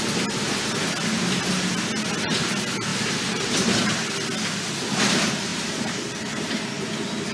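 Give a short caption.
Interior of an RTS transit bus under way: steady engine and road rumble.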